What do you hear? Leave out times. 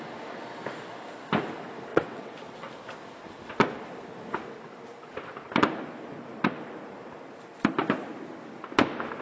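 Aerial fireworks shells bursting in a display.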